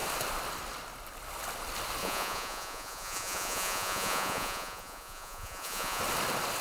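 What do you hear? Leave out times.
Ocean waves breaking and washing up onto a shelly beach.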